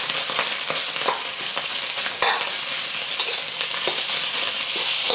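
Ground pork sizzling in a hot steel wok while a metal wok spatula scrapes and knocks against the pan, breaking up the seared meat; a sharper knock comes about halfway through.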